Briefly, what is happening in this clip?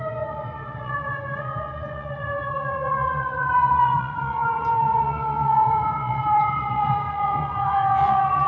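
Fire truck siren wailing with one long, slow fall in pitch over a low rumble.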